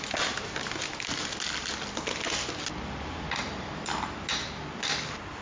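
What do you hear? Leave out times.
Plastic wrapping on a new picture frame crinkling and crackling as it is handled and peeled, in irregular sharp crackles with a few louder snaps.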